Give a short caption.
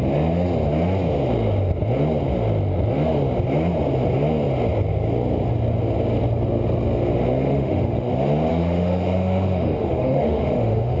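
Polaris snowmobile engine revving up and dropping back again and again as the throttle is worked, the sled pushing a new trail through deep snow.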